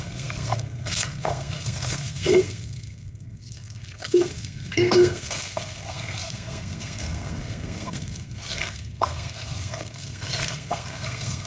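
Thin flour-and-coconut-milk batter being stirred in a bowl: wet swishing with scattered clinks and knocks of the utensil against the bowl, the loudest about five seconds in.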